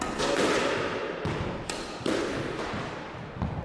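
Squash ball being struck with a racket and knocking against the court's walls and wooden floor: several sharp knocks spread across the few seconds, each echoing in the enclosed court.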